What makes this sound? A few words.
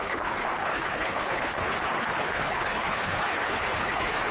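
audience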